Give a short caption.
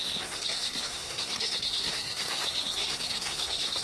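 Black stork nestlings begging all at once as a parent feeds them at the nest: a continuous high-pitched, rasping chorus with short sharp noises scattered through it.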